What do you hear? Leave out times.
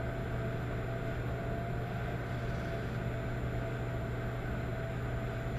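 Electric fireplace running.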